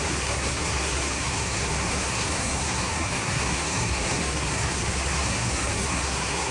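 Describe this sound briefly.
Heavy engine of pipeline construction equipment running steadily at an unchanging speed.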